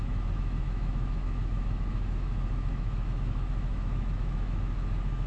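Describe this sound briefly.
John Deere 6930 tractor's six-cylinder diesel engine running steadily while pulling a cultivator, with a steady high whine over the deep engine sound.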